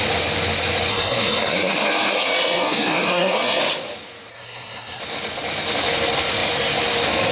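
Drag car's engine running loud, revving up, then cut back suddenly about three and a half seconds in before building back up as the car rolls forward.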